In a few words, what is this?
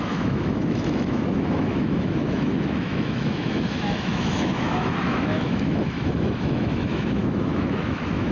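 wind noise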